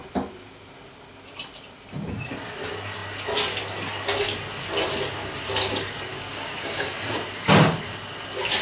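Kitchen tap running into a stainless steel sink, starting about two seconds in, while a stainless steel lid and bowl are rinsed under it, with a few sharp metal clanks.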